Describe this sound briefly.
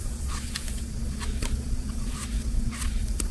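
Pocket knife scraping and cutting into the flesh of an orange birch bolete, making a run of small, irregular scratches and clicks.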